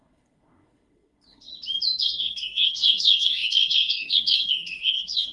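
Caged male twa-twa (towa towa, large-billed seed finch) singing one fast, loud phrase of quick down-slurred whistled notes. The phrase starts about a second in and lasts about four seconds before stopping sharply.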